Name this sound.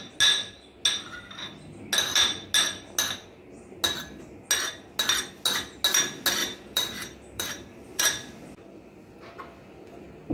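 spoon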